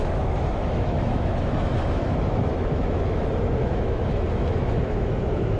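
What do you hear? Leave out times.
A motorbike riding at a steady speed, its engine running evenly under a constant rush of wind and road noise.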